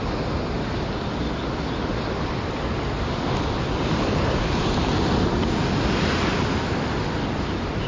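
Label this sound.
ocean surf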